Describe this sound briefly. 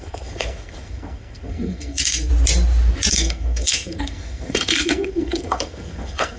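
Hand crimping tool clicking and snapping as wire crimp connectors are pressed onto car wiring, with the wires and plastic plugs rustling. There are a couple of single clicks early.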